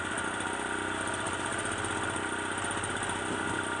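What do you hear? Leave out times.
A small engine on the fishing boat running steadily at an even speed, without change.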